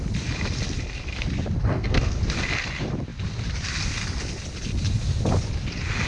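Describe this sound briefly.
Wind buffeting the microphone of a skier's camera during a fast descent, with bursts of hiss from the skis scraping and spraying snow on each turn.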